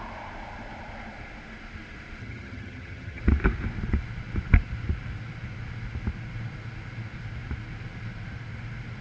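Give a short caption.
Steady machinery drone of a combine harvester heard inside its cab while harvesting corn, with scattered sharp knocks and clunks.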